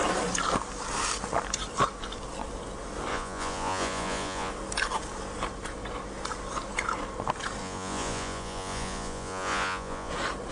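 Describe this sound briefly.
Bare fingers scraping and scooping fluffy frost off the frozen shelves of a freezer compartment, a dense, continuous run of crunching and crackling.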